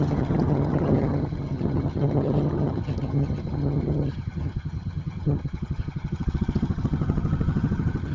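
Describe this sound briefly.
Royal Enfield motorcycle engine running steadily at low riding speed, picked up by a phone mounted on the rider's helmet.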